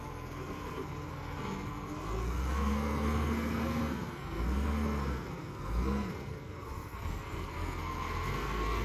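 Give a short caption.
Iveco side-loader garbage truck's diesel engine running at low speed as the truck manoeuvres.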